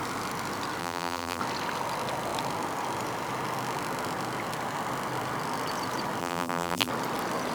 dvorjane, drava river - river flow, power line, birds
25 February 2014, 16:49